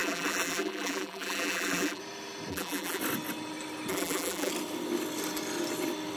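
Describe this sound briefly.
Wood lathe spinning a large blank while a hand-held turning tool cuts it, shavings scraping and chattering off.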